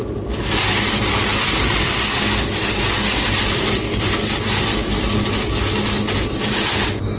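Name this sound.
plastic bag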